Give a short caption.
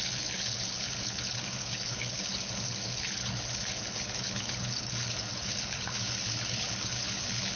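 Hamburger patties and crumbled ground beef frying in an oiled pan: a steady, loud sizzle, over what the cook suspects is too high a heat.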